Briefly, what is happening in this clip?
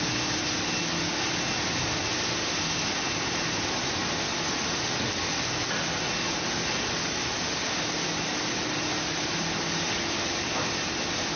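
Wohlenberg 137 paper cutting line running: steady, loud machine noise with a low hum that comes and goes.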